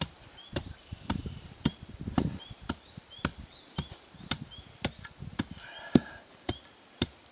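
Hand tamper's steel plate pounding limestone screenings, striking a little under twice a second at an even rhythm, compacting the base by hand.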